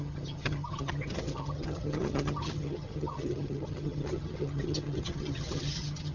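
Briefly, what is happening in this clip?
Chickens feeding from a plate.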